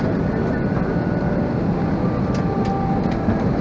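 Steady rumble and hiss of an airliner cabin during boarding, the air-conditioning and aircraft systems running, with a few faint clicks.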